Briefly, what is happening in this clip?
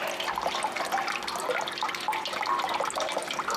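Water dripping and trickling in many small irregular drops, over a faint low steady hum.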